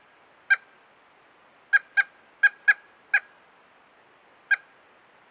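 Pileated woodpecker calling: a series of nine short, single 'wuk' notes at irregular intervals, with two quick pairs in the middle and a last note about four and a half seconds in.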